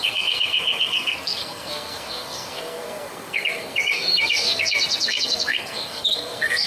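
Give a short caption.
Several wild birds calling and singing.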